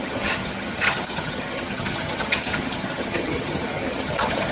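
Typing on a computer keyboard: quick, irregular key clicks that come in bunches, densest about a second in and again near the end.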